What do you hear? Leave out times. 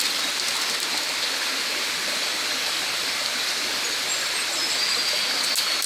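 Steady rushing outdoor background noise, with small birds chirping briefly at several points and a few sharp clicks or taps.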